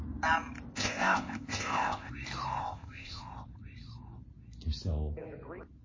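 Necrophonic ghost-box app playing a rapid string of short, whispery, speech-like fragments, each about half a second long, then a lower voice-like sound near the end. These are the fragments the listeners take for spirit voices answering their questions.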